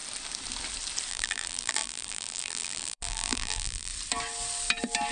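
Chopped vegetables sizzling in hot oil in an aluminium pot. After a cut about two and a half seconds in, a steel spoon stirs and scrapes the pot, with clinks and short ringing metal tones over the frying.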